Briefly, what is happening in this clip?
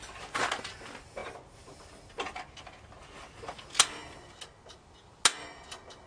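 Handling knocks and clicks as a Buddy propane heater is carried across a snow floor and set down, mixed with steps in snow.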